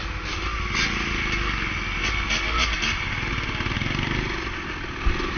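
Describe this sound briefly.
Dirt bike engine running while riding along, heard from the bike itself.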